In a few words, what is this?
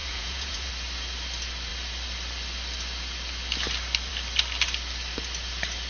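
computer keyboard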